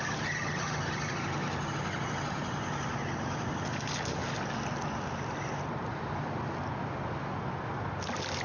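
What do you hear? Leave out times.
Water lapping and splashing around a float tube.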